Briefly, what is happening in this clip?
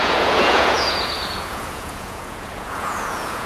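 Surf washing up a sandy beach: three slow swells of wave noise, each rising and falling away.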